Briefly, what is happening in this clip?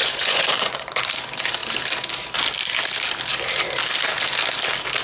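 Clear plastic packaging crinkling as it is handled: a diamond-painting canvas's plastic sleeve and small plastic bags of rhinestones being shuffled and packed together, in an irregular, continuous crackle.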